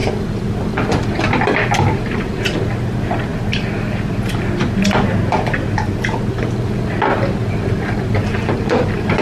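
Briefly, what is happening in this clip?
Mukbang eating sounds of a buttery seafood boil eaten by hand: scattered wet smacks and clicks of chewing and of sauce-covered food being picked out of an aluminium foil pan, in irregular clusters over a faint steady hum.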